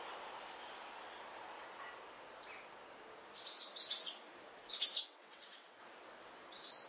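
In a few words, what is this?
bird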